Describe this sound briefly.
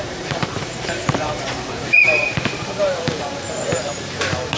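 A futnet ball being kicked and bouncing on a clay court during a rally: a run of sharp, irregular thuds.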